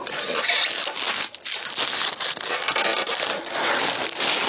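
Blue plastic protective film being peeled off a stainless steel patio-heater reflector panel, crackling and tearing unevenly. The film is tearing into pieces instead of coming away whole, because it was laid on before the edge was crimped.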